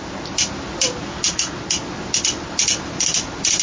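Ruger Blackhawk .357 Magnum single-action revolver's cylinder turned by hand with the loading gate open, clicking round chamber by chamber as each is checked for cartridges. A string of sharp metallic clicks, many in quick pairs.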